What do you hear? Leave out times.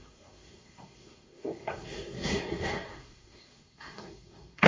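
Thin wooden rolling pins (oklava) rolling out yufka dough on round wooden boards: wooden rubbing and tapping.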